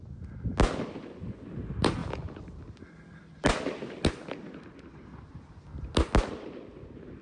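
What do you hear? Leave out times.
Pyrostar Atlas Moons 12-shot aerial cake firing.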